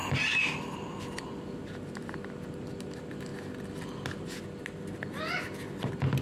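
Hands working a folded paper strip in between the developer roller and blade of a Brother colour laser toner cartridge: paper crinkling at the start, small plastic clicks and taps, and a few quick knocks near the end.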